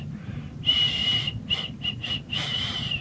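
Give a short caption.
A person trying to whistle: a string of breathy blows, most carrying only a thin, high whistle tone that barely comes through.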